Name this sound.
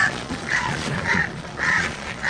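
crow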